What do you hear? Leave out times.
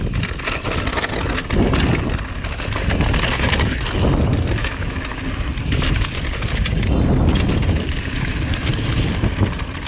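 Mountain bike riding a rocky gravel trail: tyres crunching and rolling over loose stones, the bike rattling and knocking over bumps, under heavy wind rumble on a chest-mounted camera's microphone.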